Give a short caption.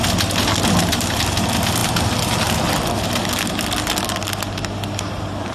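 Multi-snack flow-pack wrapping machine running: a steady motor hum under a busy clatter of conveyor and sealing mechanism, with scattered clicks.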